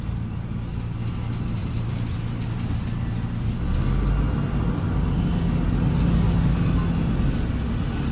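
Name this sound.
bus engine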